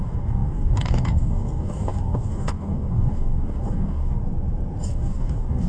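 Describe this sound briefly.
Steady low rumble of road and engine noise inside a moving car's cabin.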